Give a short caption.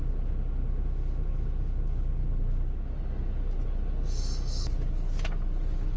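Semi-truck's diesel engine idling steadily, a continuous low rumble.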